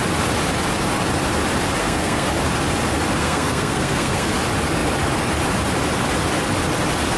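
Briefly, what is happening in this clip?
Fast-flowing creek rushing over rocks: a steady, even rush of water.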